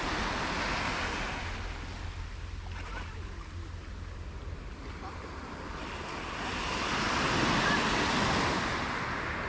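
Small sea waves breaking and washing up a sand-and-pebble beach, the surf swelling about a second in and again from about seven to nine seconds, over a low wind rumble on the microphone.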